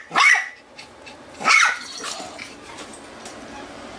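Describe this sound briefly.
Shih Tzu barking over and over in quick clusters of two to four high, sharp barks with short pauses between, at a toy mouse she is afraid to grab.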